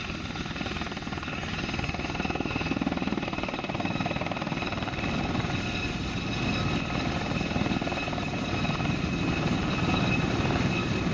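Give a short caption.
Aérospatiale Gazelle helicopter hovering low: its turboshaft engine whines steadily over the beat of the rotors.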